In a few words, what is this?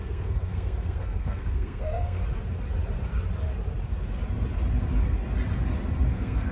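train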